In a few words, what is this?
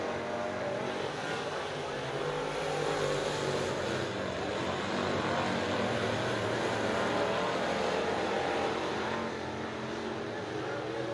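race car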